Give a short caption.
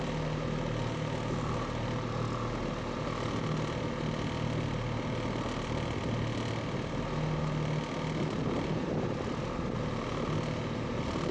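A motorboat's engine running steadily.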